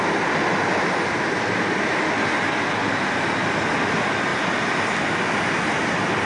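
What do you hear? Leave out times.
Boeing 777-300ER's GE90-115B turbofan engines heard as the airliner lands and rolls out: a loud, steady jet noise.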